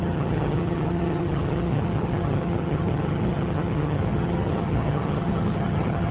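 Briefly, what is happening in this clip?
Scania-engined Alexander Dennis Enviro400 double-decker bus heard from inside the lower saloon while moving at speed.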